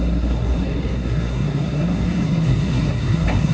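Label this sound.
engine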